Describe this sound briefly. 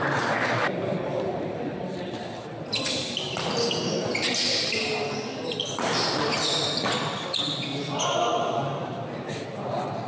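Badminton doubles rally: rackets striking the shuttlecock and players' shoes hitting the court in short sharp knocks, over a constant hubbub of spectators' voices in a large hall.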